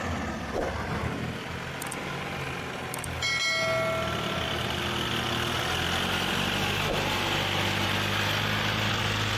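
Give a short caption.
Farm tractor's diesel engine running steadily under load while hauling a loaded trolley through mud.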